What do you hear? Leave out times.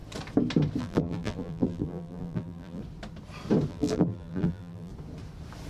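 A wooden skateboard deck being handled and set upright against a wall: a run of knocks, taps and scrapes of the board against the wall and table.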